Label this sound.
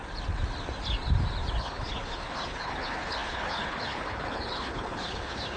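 bird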